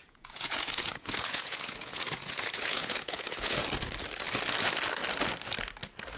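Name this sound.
paper packaging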